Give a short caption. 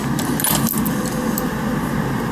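Rotary tool with a brass wire wheel brush running at high speed, scrubbing corrosion off a die-cast alloy model base. Its whine wavers and shifts in pitch as the piece is pressed to the brush and eased off.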